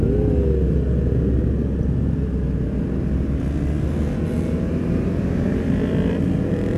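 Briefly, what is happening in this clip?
A Honda CBR250RR and the motorcycles around it pull away and accelerate, over steady road and wind noise.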